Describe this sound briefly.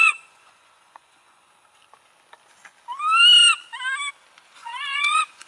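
Baby macaque crying with high coo calls that rise and fall in pitch.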